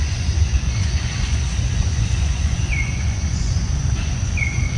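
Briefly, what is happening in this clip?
Outdoor ambience: a steady low rumble under a constant high insect drone.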